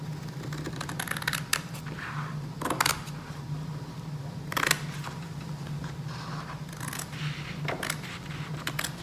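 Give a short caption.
Scissors cutting watercolor paper: a run of short snips and paper rustles.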